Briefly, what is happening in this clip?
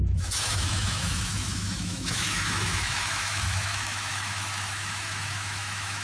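A wet cloth put down on a laboratory hot plate heated to 300 °C: a soft knock as it lands.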